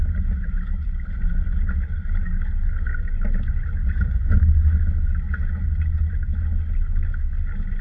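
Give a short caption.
Small sailboat under way: wind buffeting the microphone in a steady, fluctuating rumble, with water rushing past the hull as a steady hiss.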